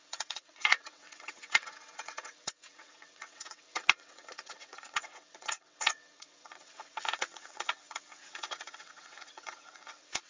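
Steel and cast-iron parts of a 1930s Stanley Bailey No. 4 hand plane clinking and clicking as it is taken apart by hand: many irregular metallic clinks and knocks as parts are handled and set down, with a screwdriver working at the frog screws near the end.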